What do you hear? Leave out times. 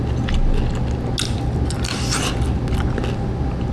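Close-miked eating of spicy Samyang instant noodles: irregular wet slurps, chews and small crunches, over a steady low hum.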